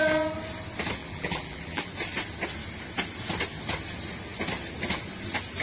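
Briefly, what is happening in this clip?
A Bangladesh Railway intercity express passenger train rolling past at speed, a steady rumble with rhythmic clickety-clack from the wheels over rail joints.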